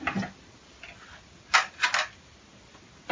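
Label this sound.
drinks maker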